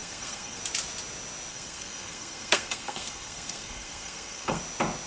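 A quiet room with a few faint clicks, then two soft thumps half a second apart near the end, from a cat pouncing on a canvas camp cot and catching a wand toy.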